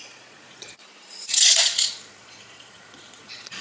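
A bite into a crisp apple slice: one short crunch about one and a half seconds in, with a smaller crunch just after.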